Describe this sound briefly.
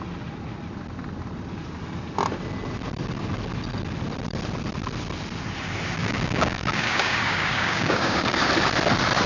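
Vehicle driving a muddy dirt road.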